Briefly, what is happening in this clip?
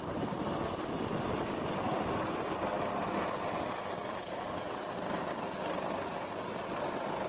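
Helicopter coming in over the sea and setting down on an offshore rig's helideck, its turbine engines whining high over a steady rush of rotor noise.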